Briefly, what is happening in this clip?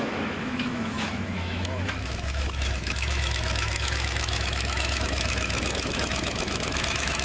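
Engine of a lifted mud-bog truck with a Corvette body, revving up and down again and again as it drives through the mud.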